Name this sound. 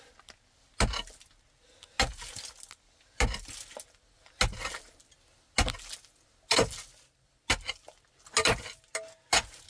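pickaxe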